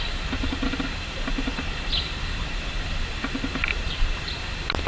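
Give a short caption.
Outdoor ambience: scattered short bird chirps over a steady low rumble, with short runs of low pulsing calls.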